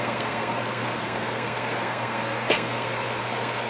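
White wine simmering and reducing in a pan around browned chicken pieces, onions and peppers, a steady sizzling hiss. One short click about two and a half seconds in.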